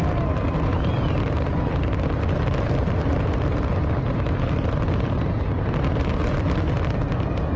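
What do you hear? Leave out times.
Fireworks finale barrage: aerial shells bursting in rapid succession, their booms running together into one continuous loud rumble.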